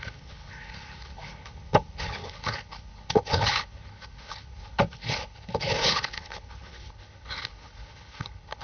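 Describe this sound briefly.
Wooden board screed scraping over sand and along the tops of concrete kerbs in irregular strokes, levelling the sand bed to height for paving slabs.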